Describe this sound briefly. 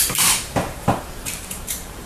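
Hockey card packs, foil wrappers and cardboard boxes being handled: irregular crinkling, rustling and sharp clicks, with a few denser stretches of crinkling.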